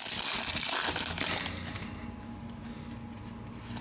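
Trading card pack wrapper crinkling as it is handled and opened; the crinkling stops a little under two seconds in.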